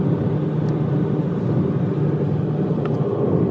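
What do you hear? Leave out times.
Maruti Suzuki Dzire's 1.2-litre four-cylinder petrol engine running with road noise, heard from inside the cabin while driving.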